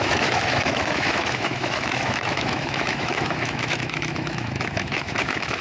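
Racing pigeons flapping up out of an open plastic carrier crate, their wings clapping in a run of sharp claps, thickest about five seconds in, over steady background noise.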